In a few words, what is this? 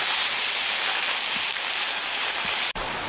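stream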